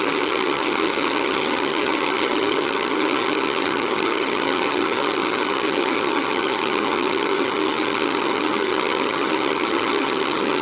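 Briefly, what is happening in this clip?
Loud, steady rushing noise with no change in level.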